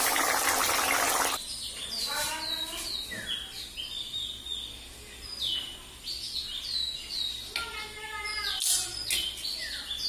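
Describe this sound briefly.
Curry boiling in an aluminium pot with a steady bubbling hiss, while a stirring utensil knocks against the pot half a dozen times.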